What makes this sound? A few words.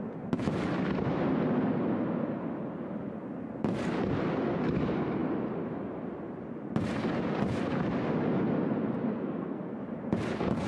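fireworks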